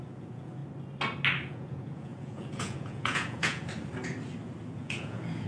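Snooker shot: a sharp click of cue and balls about a second in, with a short ringing tail, then a few more sharp clicks and knocks as the balls strike each other and the cushions, over a steady low hum.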